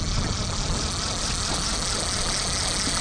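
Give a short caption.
Light rain falling on the water and concrete, a steady hiss with a low rumble.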